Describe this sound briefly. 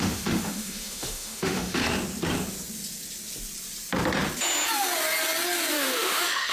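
A wooden cutting board knocking and clattering against the kitchen counter and a dishwasher rack.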